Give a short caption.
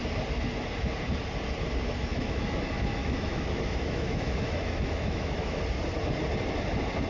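Passenger train coaches running past at speed, their wheels rumbling and clattering over the rails.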